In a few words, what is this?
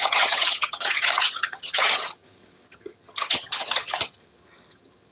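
snack wrapper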